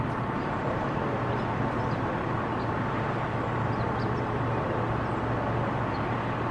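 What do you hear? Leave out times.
Fire engine idling: a steady engine rumble with a low hum.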